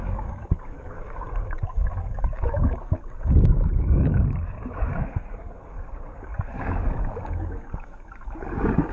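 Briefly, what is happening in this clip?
Water heard through a camera dipped under the sea.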